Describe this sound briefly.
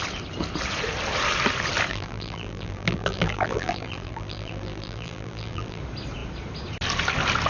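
Raw pork belly being washed by hand in a basin of water: splashing, trickling and dripping in bursts, with quieter pauses between.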